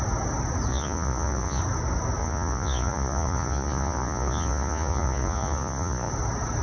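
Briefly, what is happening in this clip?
Steady high-pitched insect drone from a summer chorus of cicadas and crickets, unbroken throughout.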